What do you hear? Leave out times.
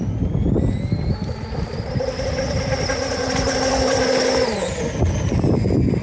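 Scale model Miss England speedboat running at speed.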